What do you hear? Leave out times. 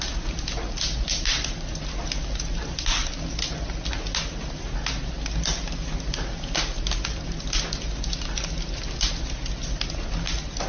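Wood fire burning, the logs and twigs crackling with irregular sharp pops over a low steady rumble.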